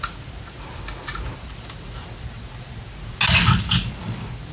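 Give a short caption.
Sparse small plastic clicks and taps as an N scale model locomotive is handled over its plastic packaging tray.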